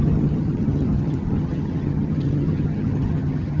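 Thunder rumbling low and loud after a nearby strike, slowly dying away toward the end.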